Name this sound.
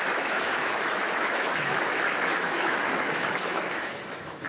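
applause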